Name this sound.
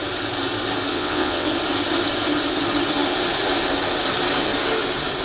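freight train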